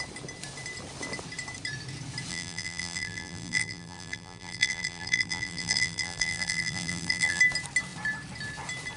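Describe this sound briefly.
A hunting dog's collar bell jingling on and off as the dog works through the brush, with brush rustling and swishing throughout.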